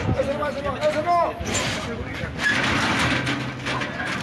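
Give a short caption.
Indistinct voices over street noise.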